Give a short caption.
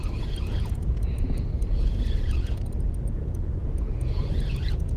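Spinning reel being cranked, its rotor and gears whirring in uneven spurts with fine rapid ticking, over a steady low rumble.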